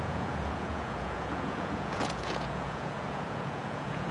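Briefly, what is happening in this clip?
Low, steady engine rumble of distant CN diesel freight locomotives.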